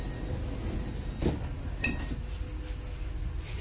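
Suburban electric train's powered sliding passenger door closing, shutting with a knock about one and a half seconds in, then a second click with a brief high tone. The train's steady low rumble runs underneath.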